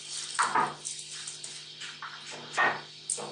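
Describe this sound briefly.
Wooden spoon scraping and knocking against a steel bowl as raw rice is pushed off it into a pot of boiling water, with the rice pattering and splashing in. Irregular clatters.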